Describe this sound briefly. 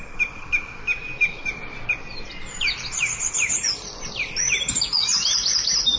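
Several songbirds singing, a busy mix of short repeated whistled notes and fast high trills.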